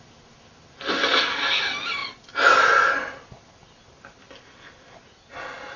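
A man breathing heavily into his hand in distress: a long ragged breath about half a second in, a sharper louder one right after, and a fainter breath near the end.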